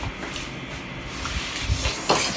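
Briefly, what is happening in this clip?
Eating utensils clinking and scraping against a dish in a few separate strikes.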